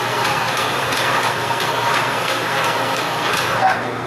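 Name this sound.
sewing machine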